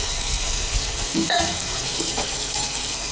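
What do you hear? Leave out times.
Tomato-and-onion masala frying in oil in a pan with a steady sizzle. A few utensil knocks and clinks break in.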